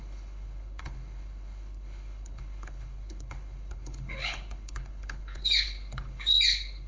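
Computer keyboard typing in quick clicks, joined in the last three seconds by three short calls from a pet bird. The first call sweeps upward, and the last is the loudest.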